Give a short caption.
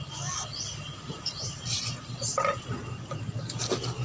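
Light wooden clicks and taps as bamboo tubes and a thin bamboo stick are handled on a wooden stool.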